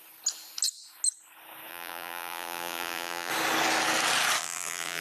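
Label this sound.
vehicle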